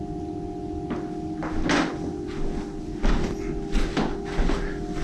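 A hollow interior panel door being swung and handled, giving a series of short knocks and clunks against a faint steady hum.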